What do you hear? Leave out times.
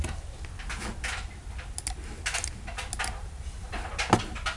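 Typing on a computer keyboard and clicking a mouse: a run of irregular short clicks over a low steady hum.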